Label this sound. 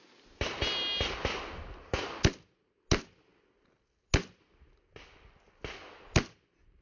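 shotgun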